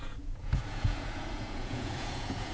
Sound effects > Objects / House appliances
Wooden Drawer 01
open, dresser, drawer